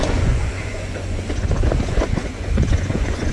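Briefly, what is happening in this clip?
Mountain bike riding down a dirt trail: a continuous rumble of tyres over dirt and roots with many quick clicks and knocks from the bike rattling over the bumps, and wind buffeting the microphone.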